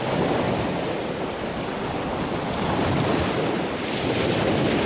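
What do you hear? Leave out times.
Ocean surf: waves breaking and washing in.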